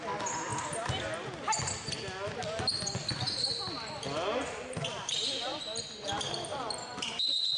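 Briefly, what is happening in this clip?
Basketball game sounds on a hardwood court: a ball bouncing, with players' voices and shouts echoing in a large hall.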